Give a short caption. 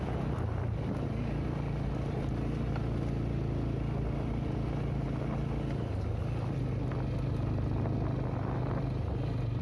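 Motorcycle engine running steadily while riding over a rough dirt track, with wind buffeting the microphone.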